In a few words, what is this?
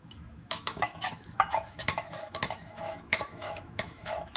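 spoon on can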